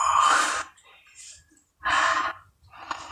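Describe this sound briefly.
A man's heavy, laboured breathing during a long set of push-ups.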